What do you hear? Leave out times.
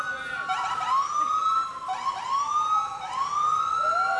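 Police sirens sounding.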